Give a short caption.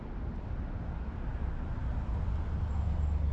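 Street traffic.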